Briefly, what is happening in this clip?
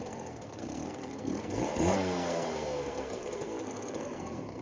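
Aprilia RS125's single-cylinder two-stroke engine revving while the bike is ridden.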